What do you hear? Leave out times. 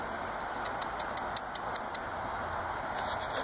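A fingernail clicking against a mesh window screen.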